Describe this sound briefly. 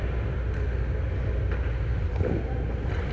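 Ice hockey game sound picked up by a net-mounted action camera: a steady low rumble of the rink.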